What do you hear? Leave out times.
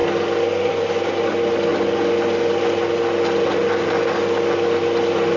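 A 210-type flat-die feed pellet mill, driven by a three-phase 7.5 kW electric motor, running steadily under load as it presses dry chopped straw. It gives a loud, even hum with two steady tones over a grinding noise.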